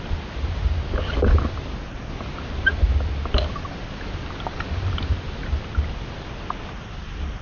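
Muffled underwater sound through a GoPro's waterproof housing: a low rumble of water moving around the diver and camera, with scattered small clicks and knocks. The loudest knock comes about a second in.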